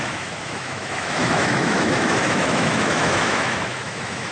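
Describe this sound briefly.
Black Sea waves washing onto the shore.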